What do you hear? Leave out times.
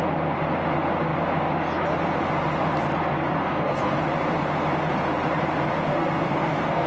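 Steady cabin noise of a jet airliner climbing out: engine and rushing-air noise as an even, unbroken rush with a low hum beneath it.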